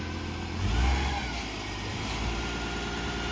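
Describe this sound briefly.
Diesel engine of a Jungheinrich DFG670 forklift running, speeding up and settling back several times as the truck is worked.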